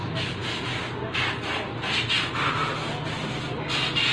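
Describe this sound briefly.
Irregular rubbing, scraping and small clicks from a charger circuit board and its power cord being handled and turned over on a wooden workbench during soldering, over a low steady hum.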